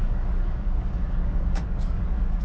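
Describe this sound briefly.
Isuzu NLR light truck's diesel engine and road noise heard inside the cab while driving, a steady low drone.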